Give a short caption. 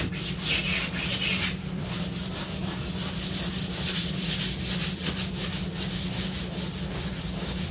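Hand wet sanding of a fiberglass Corvette hood with sandpaper, smoothing the glaze before filler primer.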